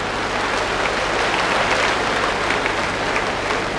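Audience applauding. The applause builds to its loudest about halfway, then thins to scattered separate claps near the end.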